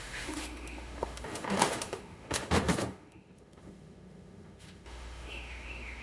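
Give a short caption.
Hard plastic food storage containers knocking and clattering as they are handled and set down.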